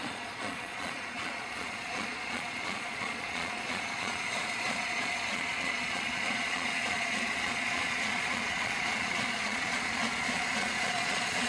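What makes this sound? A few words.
steam locomotive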